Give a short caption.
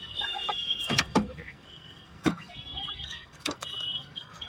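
Sharp plastic and metal clicks and knocks, about half a dozen at irregular intervals, as a microwave's keypad and control-board housing is worked loose and pulled out. A high chirping comes and goes between the knocks.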